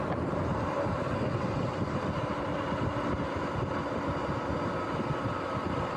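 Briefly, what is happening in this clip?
Sur-Ron X electric dirt bike riding on pavement.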